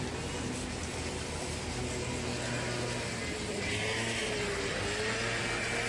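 Street traffic: a car driving past, its engine and tyres making a steady hum and hiss that swells about three and a half seconds in.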